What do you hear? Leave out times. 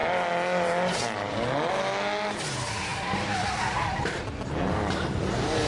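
Car engine revving up and down over and over as the car spins doughnuts, with short bursts of tyre squeal on the tarmac.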